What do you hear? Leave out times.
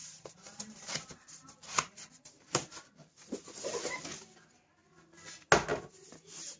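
Cardboard box being handled and opened by hand: rustling and scraping of cardboard with scattered sharp knocks.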